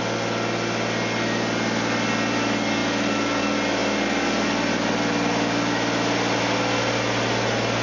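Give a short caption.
Compact tractor engine running steadily, growing louder as the tractor backs into the garage with the rear blade raised on its 3-point hitch.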